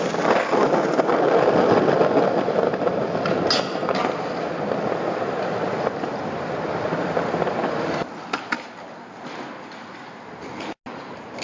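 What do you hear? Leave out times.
Skateboard wheels rolling over smooth concrete, with several sharp clacks of the board's tail popping and the deck landing.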